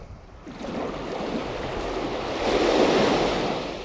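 Small waves breaking and washing up a sandy beach, the rush swelling about a second in, loudest near three seconds, then fading. A low wind rumble on the microphone runs under it.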